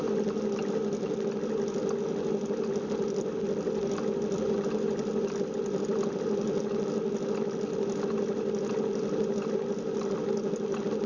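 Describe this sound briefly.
Metal lathe running steadily while it turns a metal workpiece, its motor and drive making a continuous drone along with the sound of the cut.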